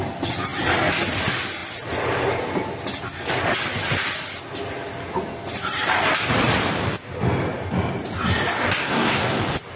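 Rotary premade-pouch packing machine running, with repeated hisses of compressed air from its pneumatic cylinders about every second or two over a steady mechanical clatter.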